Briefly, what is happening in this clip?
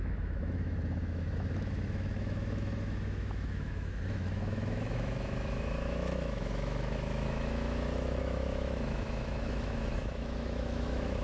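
Adventure motorcycle engine running as the bike is ridden along a gravel track.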